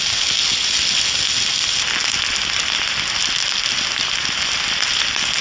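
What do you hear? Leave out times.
Slices of rind-on pork frying in their fat on a hot flat stone over a campfire: a steady sizzle, with a few sharp pops.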